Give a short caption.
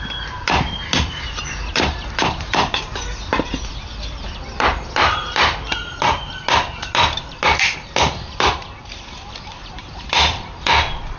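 Machete chopping and splitting wood against a log chopping block: a long series of sharp knocks at uneven spacing, sometimes several in quick succession, with short pauses between.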